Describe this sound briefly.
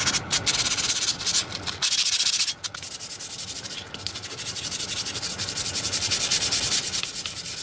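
Hand abrasive scouring light surface rust off small cast-iron lathe castings in a continuous scratchy rubbing.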